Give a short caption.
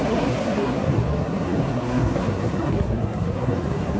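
Ocean surf breaking on a rocky reef, a steady rush of water, with wind buffeting the microphone.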